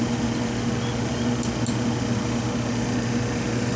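Steady low machine hum, like running fans, with two faint clicks about one and a half seconds in.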